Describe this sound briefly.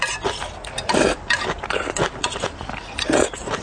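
Metal chopsticks clinking and scraping against a stainless steel pot, mixed with the slurping and chewing of sweet potato vermicelli noodles, in many short irregular bursts.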